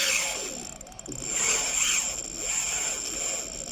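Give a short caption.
Spinning reel ratcheting under load while a hooked jack crevalle pulls against it.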